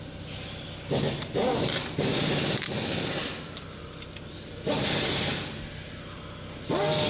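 A paper label being peeled off a lacquered board and the board being handled, heard as several short bursts of rustling and scraping over a steady background hum.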